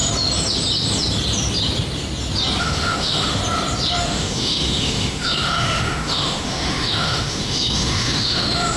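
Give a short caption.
Morning birdsong from many small birds chirping rapidly and continuously.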